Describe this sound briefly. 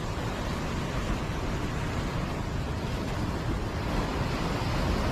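Heavy ocean surf surging and foaming against a rock ledge, a steady loud wash of breaking water.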